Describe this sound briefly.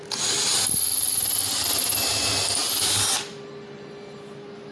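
Handheld cordless drill boring holes through wooden spar stock, the bit guided by a steel drill-jig block.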